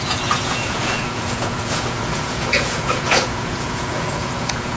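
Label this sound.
bird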